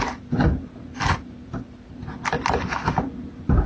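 A clear plastic bag of resin model parts crinkling and rustling as it is pressed into a small box, with irregular short clicks and taps of the pieces and box being handled.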